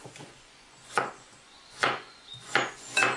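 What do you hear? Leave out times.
Kitchen knife cutting an apple on a wooden cutting board: irregular sharp knocks as the blade goes through the fruit and strikes the board, sometimes several in quick succession.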